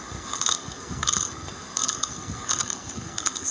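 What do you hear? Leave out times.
Dry raw long-grain rice grains clicking and rattling: a dense, irregular run of small sharp clicks that goes on without pause.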